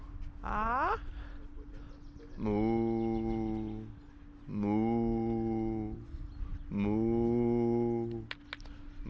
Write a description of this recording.
Blind russian girl navigates by sound